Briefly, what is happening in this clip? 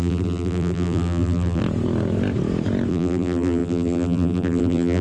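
Sport quad's engine being ridden hard on a trail, its pitch rising and falling again and again as the throttle is worked.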